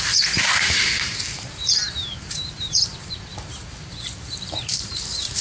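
Rustling and crackling of tall grain stalks being pushed through on foot, at the start and again from about four and a half seconds in. In the quieter middle, a bird gives a few short, high chirping calls.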